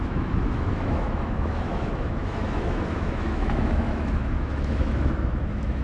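Outdoor street ambience: a steady low rumble with hiss.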